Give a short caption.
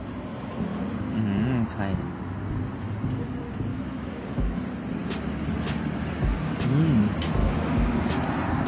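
Steady road traffic noise in the background.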